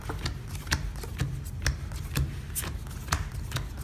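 Playing cards being dealt one at a time from the deck onto a felt table: a string of short, sharp clicks, about two a second.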